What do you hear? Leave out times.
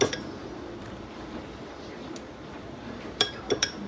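A metal spoon clinks against a bowl while sauce is spooned onto the fish.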